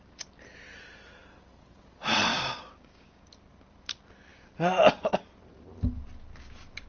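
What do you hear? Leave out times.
A man's sharp, hissing breaths through the mouth while reeling from the burn of a very hot chili pepper.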